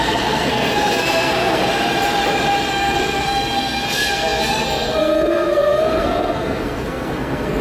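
R160-series New York City subway train braking to a stop at the platform: the whine of its traction motors falls slowly in pitch over the rumble of the wheels, and the sound settles as it comes to rest. A brief knock sounds at the very end.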